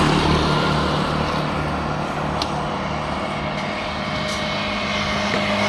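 Passing motor traffic: a steady engine hum that eases off after the start and swells again near the end. There are a couple of faint clicks.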